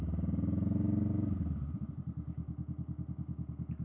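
Motorcycle engine under way at low speed: the revs rise for about a second and a half, then drop back to a steady, low, even pulse as the bike rolls on slowly.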